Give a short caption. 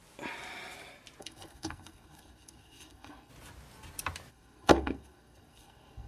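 Handling noises at a workbench: a few sharp clicks and knocks.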